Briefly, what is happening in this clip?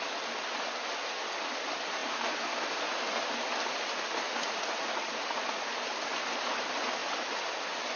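Steady rain falling: an even hiss of many small drops, unchanging throughout.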